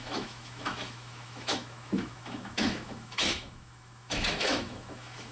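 An interior door opened by its handle, followed by a series of clicks and knocks, the loudest about three and a half seconds in.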